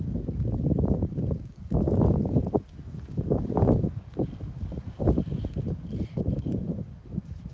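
Wind buffeting the microphone: a low rumble that surges and drops in irregular gusts.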